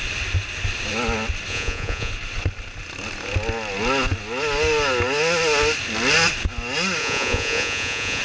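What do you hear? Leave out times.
KTM EXC 125's two-stroke single-cylinder engine revving up and down as the dirt bike rides a trail, its pitch repeatedly rising and falling with throttle and gear changes.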